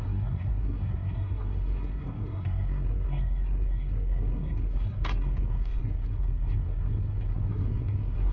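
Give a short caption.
Diesel semi tractor running bobtail, heard from inside the cab: a steady engine rumble whose note changes a few times as it drives, with a couple of short sharp clicks or rattles.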